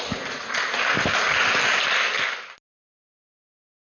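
Audience applauding, swelling about a second in, then cutting off suddenly.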